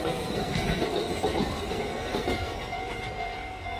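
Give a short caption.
Kintetsu electric train passing.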